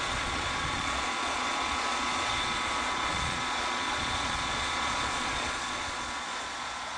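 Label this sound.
steam locomotive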